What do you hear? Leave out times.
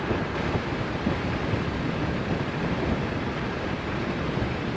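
Motorbike engine running on the move, with wind rushing and buffeting on the microphone in small gusts.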